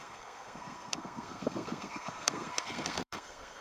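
Small electric RC rock crawler driving over dirt and stones, with a faint steady whine and scattered clicks. A few short honk-like calls come in the middle. The sound drops out briefly near the end.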